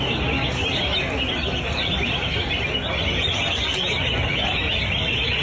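Caged red-whiskered bulbuls singing together in a dense, unbroken chorus of quick chirps and whistled phrases, over a low crowd murmur.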